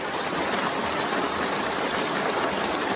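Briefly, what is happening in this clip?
Steady rain falling on a wet surface with standing water, an even hiss of drops that holds level throughout.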